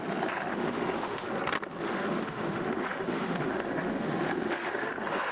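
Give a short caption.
Skateboard wheels rolling over rough asphalt with a steady, loud rumble.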